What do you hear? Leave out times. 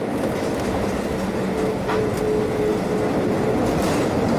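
Airbus A318 cabin noise while taxiing.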